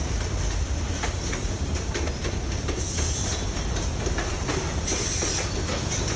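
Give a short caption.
Freight train of autorack cars rolling past close by: a steady rumble of wheels on rail with clickety-clack over the joints and brief high wheel squeals now and then.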